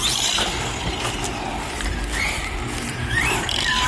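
RC monster truck's electric motor and drivetrain running on a 2S battery, whining up in a few short rising pitches as the throttle is punched.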